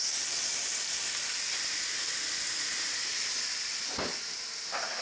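Sliced baby bella mushrooms sizzling steadily in a hot frying pan, a constant hiss, with a single sharp knock about four seconds in.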